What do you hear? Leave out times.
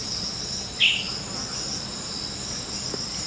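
Steady, high-pitched chorus of insects in forest, faintly pulsing. Four short falling chirps break through it along the way.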